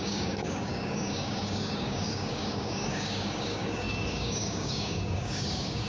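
Steady workshop background noise with short, high chirping sounds throughout, and two sharp clicks about a second apart near the start.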